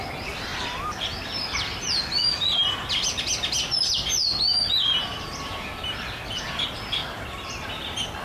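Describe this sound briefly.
Birds chirping and calling.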